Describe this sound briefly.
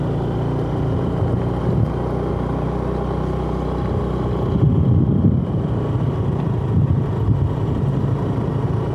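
A vehicle's engine running steadily as it drives along a road.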